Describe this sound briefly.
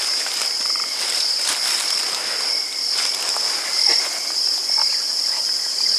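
Forest insects chorusing: a steady, pulsing high-pitched trill throughout.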